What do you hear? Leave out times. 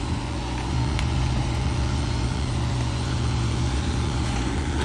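Heavy diesel engines running steadily at idle, from the Kenworth semi truck and the truck-mounted forklift unloading its trailer.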